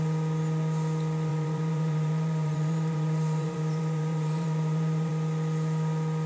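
Steady electrical mains hum: a constant low drone with a ladder of fainter higher overtones, unchanging throughout.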